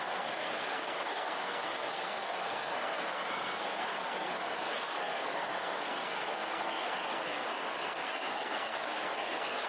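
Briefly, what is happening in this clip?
Steady, high-pitched insect chorus held throughout over an even haze of forest ambience.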